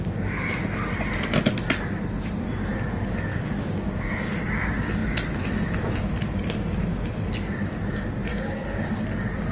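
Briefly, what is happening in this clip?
Eating by hand from a steel plate.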